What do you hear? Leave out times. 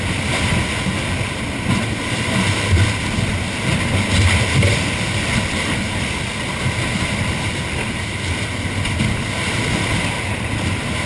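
Wind buffeting the camera's microphone and water rushing and slapping along the hulls of a Wharram Tiki 38 sailing catamaran under way in choppy sea.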